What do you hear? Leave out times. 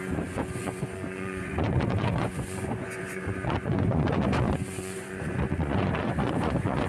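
Motorboat engine running steadily at speed.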